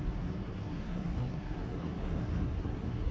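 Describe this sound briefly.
Road traffic passing steadily: engines and tyres of cars and trucks, loud and continuous.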